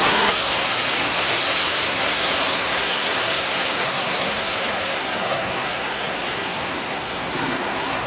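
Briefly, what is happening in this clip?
Steady rush of river water spilling over a low dam spillway.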